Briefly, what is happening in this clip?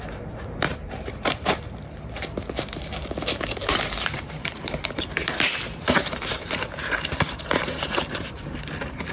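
Packaging being crinkled and torn open by hand.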